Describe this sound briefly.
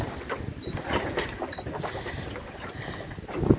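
Wind on the microphone and water around a small boat at sea, with scattered faint knocks and clicks while a hooked fish is played on rod and reel.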